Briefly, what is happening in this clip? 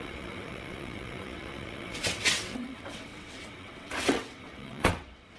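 Kitchen handling sounds: a few sharp clicks and rustles as chicken drumsticks are laid on a foil-lined baking tray.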